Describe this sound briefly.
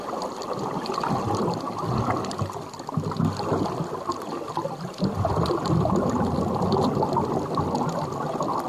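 Underwater ambience on a shallow reef.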